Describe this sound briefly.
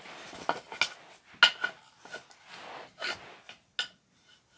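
Wooden toy train track pieces knocking and clacking together as a wooden tunnel piece is handled and set down, with soft rustling between the knocks.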